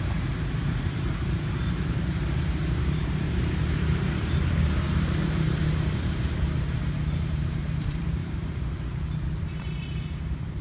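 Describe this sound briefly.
Steady low rumble of outdoor background noise.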